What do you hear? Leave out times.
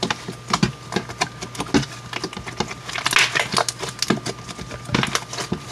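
Pink bubble-gum slime with lotion mixed in being kneaded and squeezed by hand, giving quick sticky clicks and pops.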